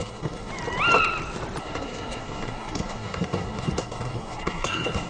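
A horse's hooves clip-clopping faintly, as of a horse-drawn cart, with two short rising squeaks, one about a second in and one near the end.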